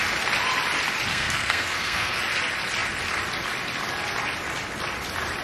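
Arena crowd applauding steadily, a dense even clapping that eases off a little toward the end.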